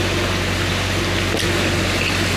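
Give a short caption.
A spoon clicking lightly against a bowl a handful of times as rice and egg are scooped up, over a steady low hum.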